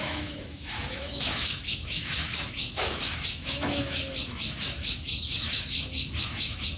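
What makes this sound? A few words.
broom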